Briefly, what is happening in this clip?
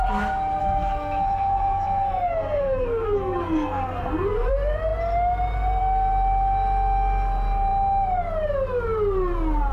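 Fire engine's wail siren, heard from inside the cab. It rises quickly, holds.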